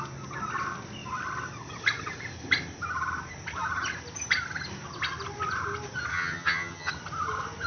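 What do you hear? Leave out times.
A flock of domestic turkeys calling continuously.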